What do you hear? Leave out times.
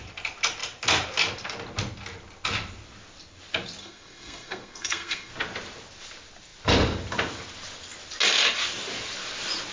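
Door sounds.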